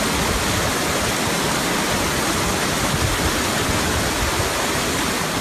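Waterfall spilling down a rock face onto rocks: a steady rush of falling water that fades out near the end.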